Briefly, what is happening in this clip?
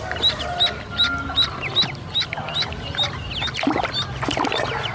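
Ducklings peeping: a near-constant run of short, high peeps, with a few lower calls and a few sharp clicks.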